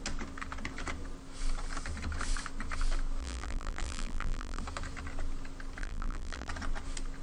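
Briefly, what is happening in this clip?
Typing on a computer keyboard: irregular keystrokes, some in quick runs, over a faint steady hum.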